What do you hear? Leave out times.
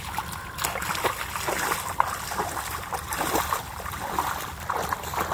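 Rubber boots squelching and splashing through a muddy puddle, in irregular steps with sloshing water, busier in the first part and thinning out later.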